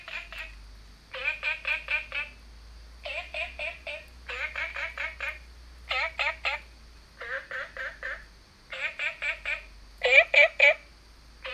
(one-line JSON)
{"title": "綠屋民宿, 桃米里 Taiwan - Frogs sound", "date": "2015-09-02 23:00:00", "description": "Frogs sound, Small ecological pool", "latitude": "23.94", "longitude": "120.92", "altitude": "495", "timezone": "Asia/Taipei"}